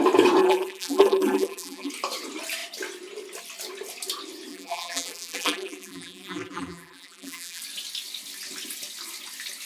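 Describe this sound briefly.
Water splashed onto the face by hand over a running bathroom tap, rinsing off after the first pass of a shave.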